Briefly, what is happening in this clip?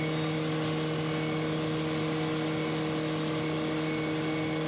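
Timberking 2000 band sawmill's engine running steadily at high speed.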